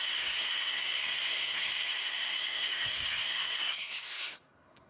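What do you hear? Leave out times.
Nine Continent (9C) brushless rear hub motor in a 20-inch e-bike wheel, spinning unloaded at top speed with the wheel off the ground: a steady, high electric whine.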